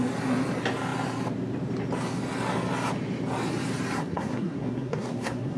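Chalk drawing on a blackboard: several scratchy strokes, each up to about a second and a half long, as circles and an arrow are drawn, with a few short clicks between them.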